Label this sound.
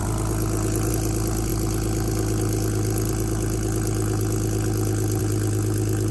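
car exhaust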